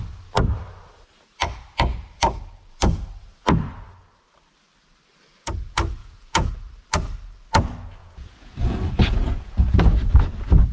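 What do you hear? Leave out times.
Hammer driving nails into rough-sawn pine framing lumber.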